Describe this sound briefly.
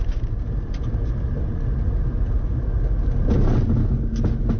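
Airliner cockpit noise through touchdown and rollout after an automatic landing: a loud, steady rumble of the engines and the wheels on the runway.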